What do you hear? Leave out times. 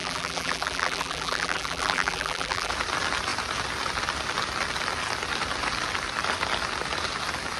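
Steady monsoon rain falling, an even hiss that holds without letup.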